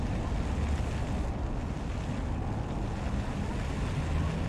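Wind buffeting the camera's microphone: a steady noise, heaviest at the low end, over outdoor street ambience.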